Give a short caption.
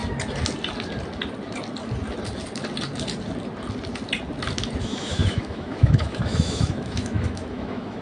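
Close-up eating sounds of people eating with their hands: wet smacking and chewing, with fingers tearing puri and squishing it through curry, heard as many small wet clicks.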